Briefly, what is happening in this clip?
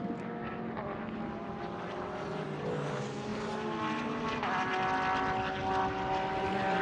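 Porsche 991.2 GT3 R race car's naturally aspirated flat-six running at speed on track, a loud engine note with several tones.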